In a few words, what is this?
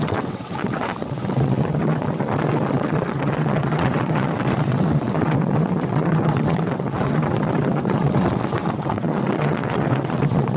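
wind noise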